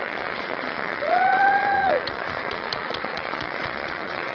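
Audience applauding steadily, with one loud held high-pitched cheer close to the microphone about a second in, lasting about a second and sliding down as it ends.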